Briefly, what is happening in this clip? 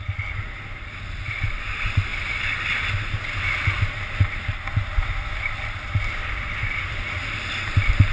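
Skis sliding and scraping over packed snow, with wind rushing over the camera's microphone.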